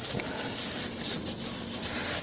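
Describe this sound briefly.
Cloth wiping excess silicone sealant from around a car door speaker's rim, a soft irregular rubbing and scrubbing over a faint steady low hum.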